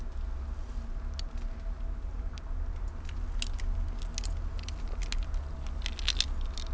sonopoetic path - broken maple tree
Maribor, Slovenia, 3 February